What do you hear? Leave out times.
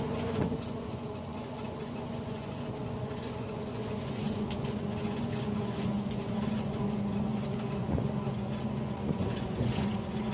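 Running noise of a moving vehicle, heard from aboard: a steady drone with several held tones, over road or track rumble and scattered clicks and rattles.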